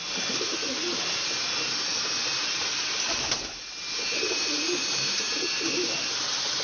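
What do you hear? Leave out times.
A flock of domestic pigeons cooing over and over over a steady hiss.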